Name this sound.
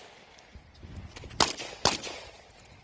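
rifle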